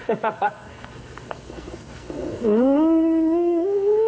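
A few brief spoken fragments, then from about two and a half seconds in a long drawn-out vocal howl that slides up in pitch and holds, stepping a little higher near the end.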